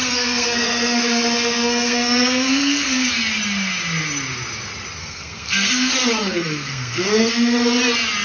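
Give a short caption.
Motor of the machine pushing concrete up a delivery hose, running with a steady whine.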